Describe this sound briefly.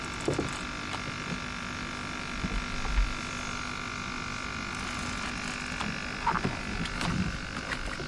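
A steady chorus of calling frogs, several pitches layered together, with a few scattered clicks and knocks.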